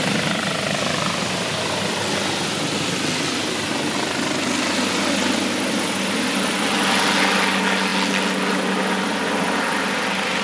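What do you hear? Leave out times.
Maryland State Police medevac helicopter lifting off and flying away overhead.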